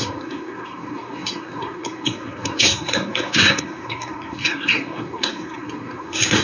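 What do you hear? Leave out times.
Fingers picking and pulling at a cardboard toy box: scattered light clicks and scratches of the packaging.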